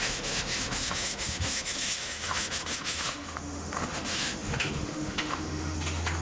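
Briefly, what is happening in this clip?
Hand-sanding a fibreglass boat hull by hand: quick, repeated scratchy strokes.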